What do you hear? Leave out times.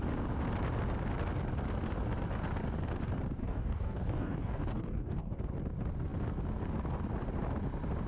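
Heavy wind buffeting the microphone of a quad bike on the move, over its steady engine and tyre noise.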